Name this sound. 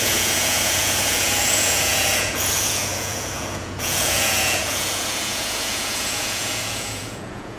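cordless drill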